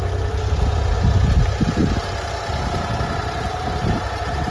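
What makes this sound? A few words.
truck engine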